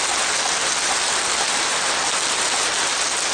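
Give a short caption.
Steady rain falling on a surface: a dense, even hiss of drops with scattered individual drop ticks.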